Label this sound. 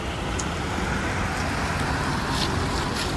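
wind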